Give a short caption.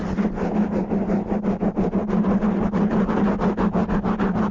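Fingernails scratching fast and roughly over a foam microphone windscreen: a dense, continuous scratching close on the mic.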